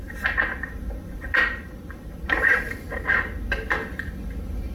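Roller lifters in their guide tray being slid down into the lifter bores of a bare LQ4 V8 block: a scattered series of light clicks and knocks as they seat, the sharpest about one and a half seconds in.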